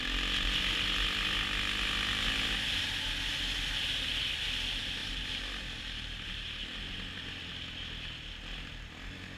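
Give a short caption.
Quad (ATV) engine running under throttle as it is ridden.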